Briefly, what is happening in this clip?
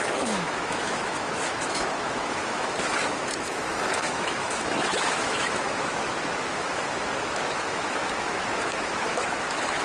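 Steady rushing of a shallow river flowing over a stony bed.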